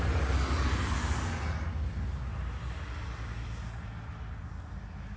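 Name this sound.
motorcycle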